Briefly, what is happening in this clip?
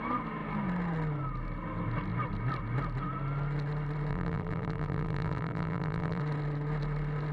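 Formula Student race car's engine running at a steady speed while the car cruises.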